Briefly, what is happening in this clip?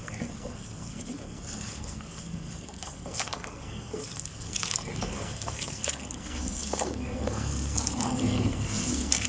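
Hands crumbling soft red dirt into a tub of water and squeezing the mud: wet sloshing and splashing, with crumbs pattering into the water.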